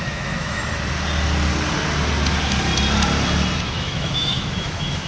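Low rumble of a motor vehicle's engine close by, swelling about a second in and easing off near the end. Beneath it, a few faint clicks of a screwdriver tightening a screw in the carburettor's float-bowl cap.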